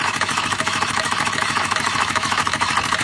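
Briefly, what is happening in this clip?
A Märklin 4176/2 Stirling hot-air engine running and driving a Doll tin toy reaper by belt: a fast, even mechanical clatter of small metal parts ticking over in a steady rhythm.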